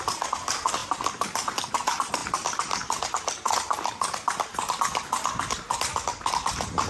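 Mangalarga Marchador horse's hooves clip-clopping on a cobblestone street: a quick, even run of hoofbeats, several a second.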